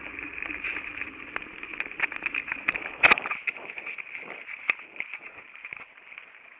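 Mountain bike rolling fast over a gravel track: steady tyre crunch with irregular rattles and clicks, and one sharp loud knock about three seconds in.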